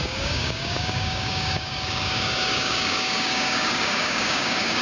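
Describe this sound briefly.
Shunde Huawei W-4L electric centrifugal air blower running loud, with rushing air and a motor whine.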